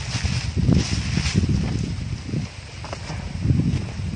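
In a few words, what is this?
wind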